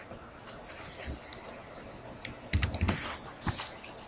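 Computer keyboard being typed on: scattered keystrokes, with a quick run of them about three seconds in, as login details are entered.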